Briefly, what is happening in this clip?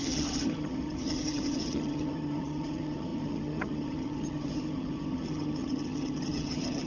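Industrial flatbed sewing machine stitching fabric at a steady speed, giving a continuous, even hum.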